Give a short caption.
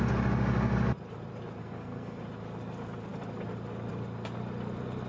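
Side-by-side UTV engine running steadily, heard loud inside the cab.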